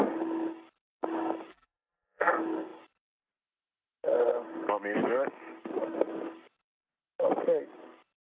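Space-to-ground radio loop: several short keyed transmissions of thin, indistinct voice, each cutting off abruptly into dead silence, with a steady low hum running under each transmission.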